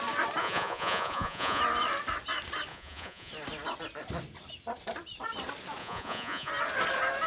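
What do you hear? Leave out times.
Hens clucking repeatedly in short calls, over crinkling and rustling of a plastic sack of wood-shavings bedding as shavings are scooped out by hand.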